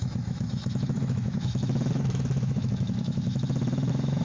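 Suzuki Smash single-cylinder four-stroke motorcycle engine running steadily through a newly fitted open racing muffler (knalpot brong): a loud, rapid exhaust pulse that grows slightly louder over the first couple of seconds.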